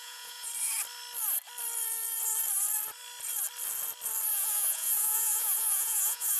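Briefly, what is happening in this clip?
A few light clicks.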